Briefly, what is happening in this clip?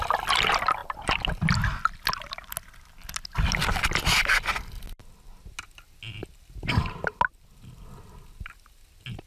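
Underwater sound from a spearfisher's camera: water gurgling and swishing.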